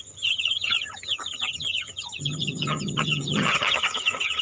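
A mixed flock of free-range chickens calling: chicks peeping constantly in short high calls while hens cluck. About halfway through, a lower drawn-out call rises and falls for about a second.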